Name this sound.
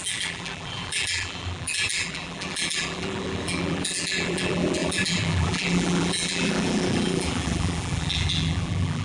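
motorcycle wheel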